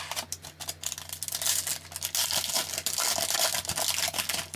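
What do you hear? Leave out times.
Foil wrapper of a hockey card pack torn open and crinkled by hand.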